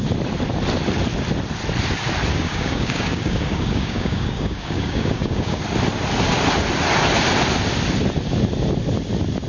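Small sea waves breaking and washing up the sand at the water's edge, with a louder wash swelling up about five and a half seconds in. Wind buffets the microphone with a low rumble.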